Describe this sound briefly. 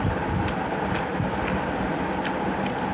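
Close-up eating sounds: chewing a mouthful of rice and chicken curry.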